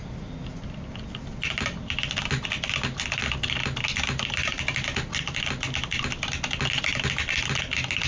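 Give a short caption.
Continuous typing on a Frog TKL mechanical keyboard with Cherry MX Black Hyperglide linear switches, 60 g long springs, a half FR4 plate and CRP Tulip keycaps.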